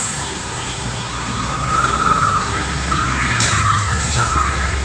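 Crows cawing over and over, with a low rumble of background noise underneath and a single sharp knock partway through.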